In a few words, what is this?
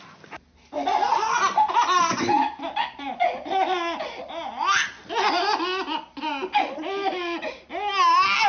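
baby laughter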